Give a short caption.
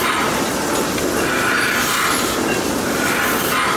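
Running gear of an 1898 Beyer Peacock 4-4-0 steam locomotive turning in place, its driving wheels and coupling rods in motion.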